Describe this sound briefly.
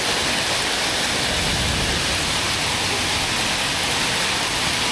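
Torrential downpour of rain mixed with hail, pouring steadily onto pavement and parked vehicles.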